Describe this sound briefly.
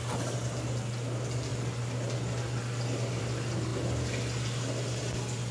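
Reef aquarium running: water flowing and trickling over a steady low pump hum.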